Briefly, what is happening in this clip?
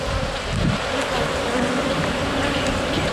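Honeybees humming steadily around an open nuc hive.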